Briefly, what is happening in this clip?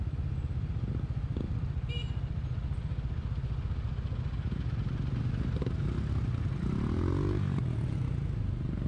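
Benelli TNT 25 motorcycle under way, its engine running over a steady low rumble.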